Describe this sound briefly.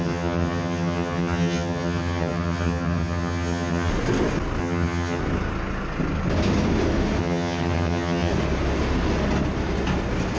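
Tractor diesel engine running as the front loader bucket is pushed along a concrete floor, with a steady low rumble and scraping rattle from the bucket.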